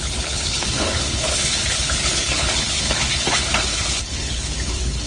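Hot oil sizzling in a pot with shrimp as chopped onion, garlic, tomato and chili are scraped in from a cutting board with metal tongs. A few sharp clicks from the tongs against the board and pot sound over the sizzle.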